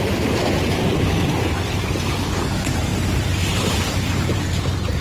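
Gentle surf washing onto a sandy beach, with wind on the microphone, and a single sharp click about two and a half seconds in.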